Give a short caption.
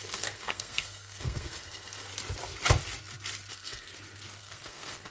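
Clear plastic wrap being peeled off a pizza, crinkling and crackling irregularly with several sharper crackles.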